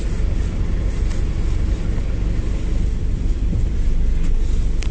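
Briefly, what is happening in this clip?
GAZelle City minibus running on the road, heard from inside: a steady low engine and road rumble.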